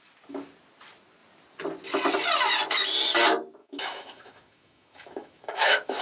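A wooden box-stool scraping and rubbing against the wooden tabletop for about two seconds, with a brief friction squeal in the middle. Near the end, a pencil scratches a line on plywood along a metal square.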